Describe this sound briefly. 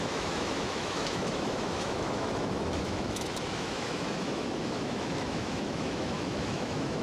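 A bungy jumper's yell as he leaves the platform.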